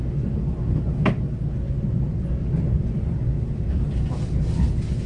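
Steady low rumble of a moving passenger train heard from inside the carriage, with one sharp click about a second in.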